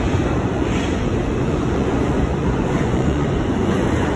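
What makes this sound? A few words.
station ambience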